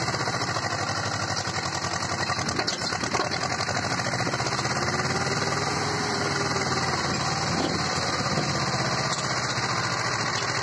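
Swaraj 724 XM tractor's two-cylinder diesel engine running hard as it pulls a heavily loaded trolley through soft sand, with a fast steady throb. Its pitch swells and falls back twice, and there are a couple of clunks about three seconds in.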